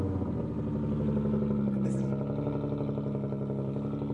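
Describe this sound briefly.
Infiniti Q50's 3.7-litre V6 with its muffler deleted, just cold-started.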